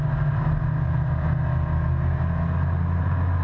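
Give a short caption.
Race truck's engine at racing speed, heard from inside the cab with road and wind noise. The engine note builds.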